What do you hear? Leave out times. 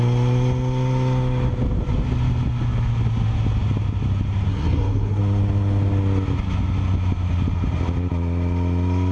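Kawasaki ZX-14R's inline-four through a Yoshimura R77 exhaust, heard close to the silencer, accelerating hard up a twisty road. The exhaust note rises in pitch several times as the bike drives out of the bends, holds steady for stretches, and drops back between them.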